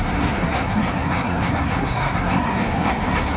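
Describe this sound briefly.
Two American Bully dogs panting steadily in a mating tie, over a soft steady rustle.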